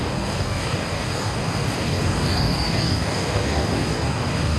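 City road traffic in the rain: a steady low rumble of vehicles under an even hiss. About halfway through, a thin high squeal holds for about a second and a half.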